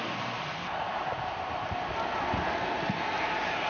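Steady noise from a football stadium crowd, with faint voices in it.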